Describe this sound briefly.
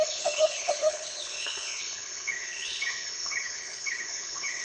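A nature soundscape of insects and birds: a steady high insect drone underneath, bird calls in runs of quick repeated notes and short downward chirps, and three long runs of loud pulsed calls.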